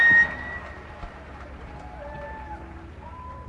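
A sharp, high-pitched note sounds loud for about half a second and then fades, followed by faint audience chatter and a single low thump shortly before the end.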